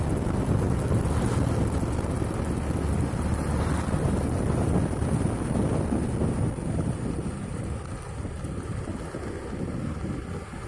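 Wind buffeting the microphone on a moving motorcycle, a dense low rumble that eases slightly in the second half.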